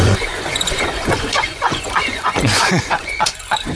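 Water slapping and gurgling against a small boat's hull in irregular short splashes, one louder near the end; a steady low hum cuts off just after the start.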